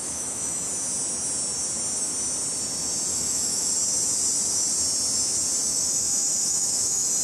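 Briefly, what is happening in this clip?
Insects buzzing in a steady high-pitched chorus that swells and fades.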